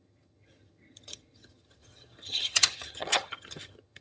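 A paperback picture book's page turned by hand: quiet at first, then paper rustling and crinkling for about a second and a half from around two and a half seconds in.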